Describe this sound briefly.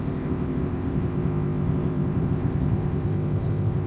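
International 9300 truck's diesel engine running under way.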